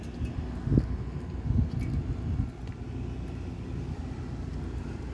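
Wind rumbling on the microphone over the steady low hum of rooftop air-conditioning condensing units running, with two stronger gusts about a half and one and a half seconds in.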